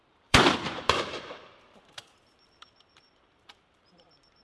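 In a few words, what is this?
shotgun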